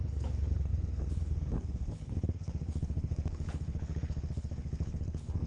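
Motorcycle engine running under way, a fast steady pulse with scattered sharp ticks, easing slightly about two seconds in.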